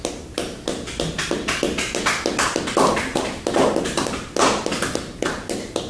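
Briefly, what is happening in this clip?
Computer keyboard keystrokes and mouse clicks.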